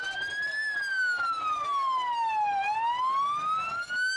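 Vehicle siren wailing, its pitch sweeping slowly up and down: it peaks about a second in, falls for two seconds, then climbs again toward the end. Crowd noise underneath.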